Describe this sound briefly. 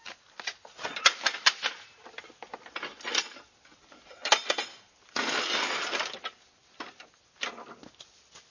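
Hand tools and the metal riding-mower deck and blades being handled: irregular clanks, clinks and knocks.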